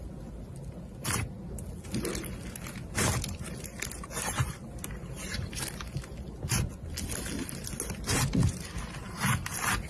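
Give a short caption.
Frosted sponge cake with sprinkles being squeezed and torn apart by hand: soft, irregular squishing and tearing with scattered sharp crackles and crunches.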